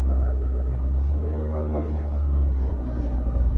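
Low, steady rumble of a car's engine and road noise heard inside the cabin as the car rolls slowly, with faint talk over it.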